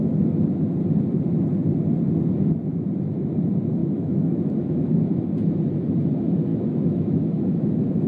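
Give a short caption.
Steady cabin noise inside a jet airliner climbing out: the low, even rumble of the turbofan engines and rushing air, unbroken and constant in level.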